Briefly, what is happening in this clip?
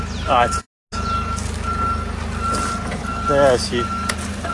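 Forklift engine running.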